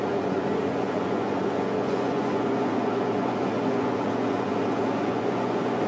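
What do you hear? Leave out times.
Telehandler's diesel engine running to drive a hydraulic slurry mixer.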